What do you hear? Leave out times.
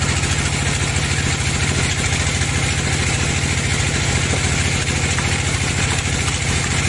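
Band sawmill's engine running steadily, a constant low drone that does not change.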